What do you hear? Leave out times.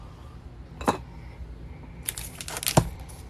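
Hands tearing open the wrapper of a Topps Series 2 baseball card retail pack.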